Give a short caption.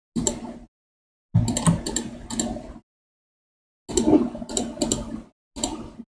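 Computer keyboard keys and mouse buttons clicking in about six short clusters, with silence between them.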